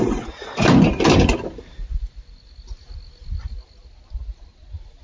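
A plastic bumper cover dragged and scraped over a pickup bed for about a second, then a loud knock about half a second in as it strikes the bed.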